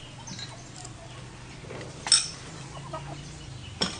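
Chickens clucking in the background, with one loud, short squawk about halfway through and another short call near the end, over a faint steady low hum.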